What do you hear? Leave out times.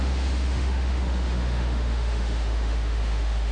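Jeanneau 805 Leader speedboat under way at speed: a steady low engine drone under the rush of the wake along the hull, with wind on the microphone.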